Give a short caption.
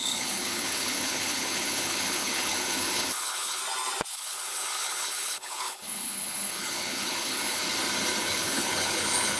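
CNC lathe machining brass bar stock: the spindle and drive motors whine with several steady tones while the tools turn and drill the part.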